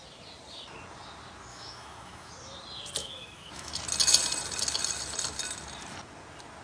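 Chopped pistachios poured into a ceramic dish, the grains pattering and clinking against the plate for about two seconds, starting a few seconds in.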